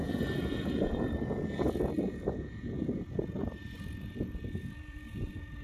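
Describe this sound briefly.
Radio-controlled scale UH-1 helicopter flying overhead, its rotor and motor heard as a steady thin whine above an uneven rumble. Heavy wind buffets the microphone in gusts.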